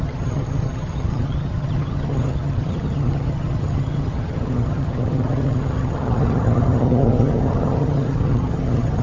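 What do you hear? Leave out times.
Steady low rumble of a road vehicle's engine running nearby.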